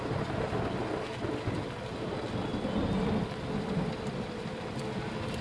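Steady rain falling, with low rumbling thunder.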